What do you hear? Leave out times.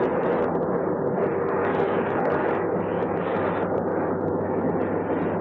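Diesel engine of a 1988 MAN SL 202 city bus with a manual ZF gearbox, heard from on board. It idles steadily for most of the time.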